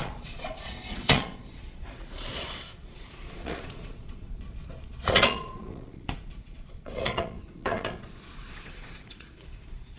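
Metal clanks and scrapes from a steel wood-burning stove being handled, several separate knocks, one about halfway through leaving a short metallic ring.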